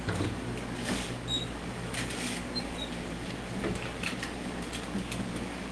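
Scattered light clicks and short scratchy rustles from kittens moving about in a wire cage on a plastic floor mat, over a steady low hum.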